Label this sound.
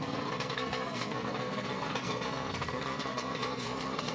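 motorcycle engine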